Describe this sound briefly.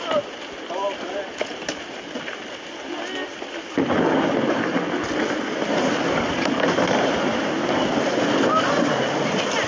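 A group of children and adults chattering and calling at once, indistinct, as they lift and carry a canoe.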